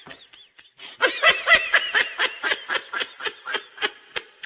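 Laughter: a quick run of short, high ha-ha pulses, about four or five a second, starting about a second in and trailing off near the end.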